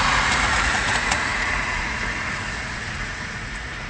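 Rolling noise of a freight train of empty autorack cars, a steady rumble and rail hiss that fades away as the end of the train recedes.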